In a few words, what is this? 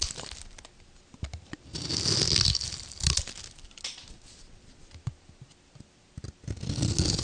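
soap cutting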